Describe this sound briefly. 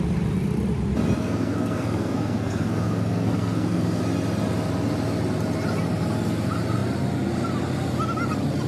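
A large vehicle engine runs steadily under street traffic noise, with voices now and then.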